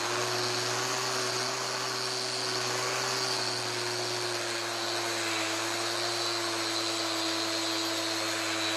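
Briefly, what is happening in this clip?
Handheld electric power tool running continuously as it sands and cleans a metal surface.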